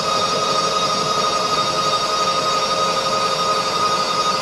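Milling machine table power feed motor running with a steady whine as it drives the table across, then stopping with a click near the end.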